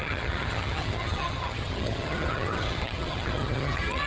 südstadt strassenfest, nachmittags, verkaufstände, biertalk und das unvermeindliche einstimmen von klaus dem geiger
soundmap nrw:
social ambiences, topographic field recordings